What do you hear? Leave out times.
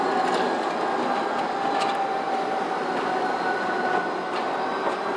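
Strasbourg CTS low-floor tram rolling slowly past, its steady wheel-and-rail noise overlaid by several whining tones that waver gently in pitch.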